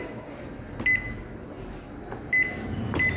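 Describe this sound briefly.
Ricoh MP 4002/5002 copier touch panel beeping at each key press.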